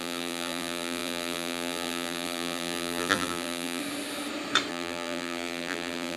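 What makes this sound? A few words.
TIG welder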